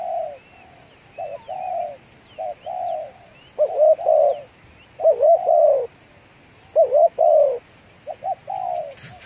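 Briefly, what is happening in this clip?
Spotted dove cooing.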